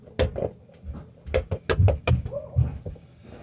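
A spiky rubber bouncy ball being batted by hand and bouncing off the room's surfaces: a string of sharp knocks and thuds, about six of them, bunched together in the middle.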